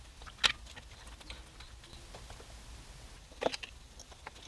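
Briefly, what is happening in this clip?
Handling noise as an LED headlight bulb and its plastic wiring connector are fitted and plugged together.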